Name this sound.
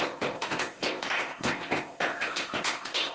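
clapping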